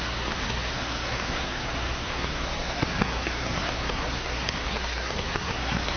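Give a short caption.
Steady hiss of an old optical film soundtrack, with scattered faint clicks and a low steady hum underneath.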